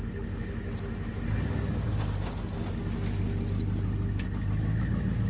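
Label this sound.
engine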